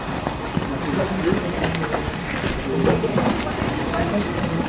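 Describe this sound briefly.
Hoofbeats of a horse trotting on a sand dressage arena: soft, quick footfalls, with faint voices murmuring in the background.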